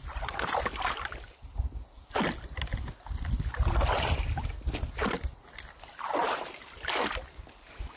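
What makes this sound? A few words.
water sloshing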